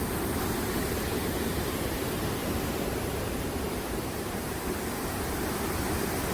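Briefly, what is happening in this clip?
Steady, loud rush of river water pouring through the chutes, a waterfall and rapids.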